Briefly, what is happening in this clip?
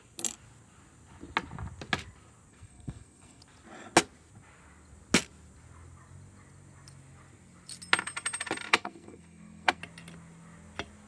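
Metal chainsaw clutch parts and small tools clinking and clattering on a wooden workbench as they are handled and fitted.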